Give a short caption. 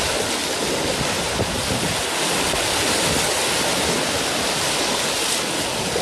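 Wind buffeting the microphone over the wash of choppy sea waves.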